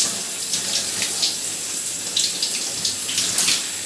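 Water running steadily and splashing, with irregular louder splashes.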